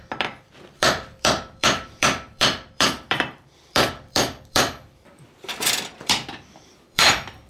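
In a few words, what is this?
hammer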